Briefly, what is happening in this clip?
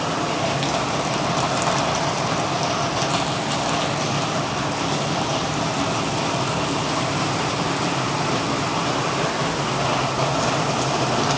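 Heavy monsoon rain pouring steadily onto trees and corrugated metal roofing, a constant dense hiss without breaks.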